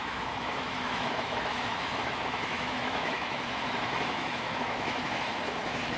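A train running steadily along the rails, an even noise of wheels on track.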